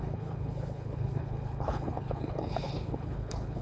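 Low steady hum of the SEAT Leon Cupra's 2.0 TSI engine idling, heard from inside the cabin, with a few faint clicks about halfway through.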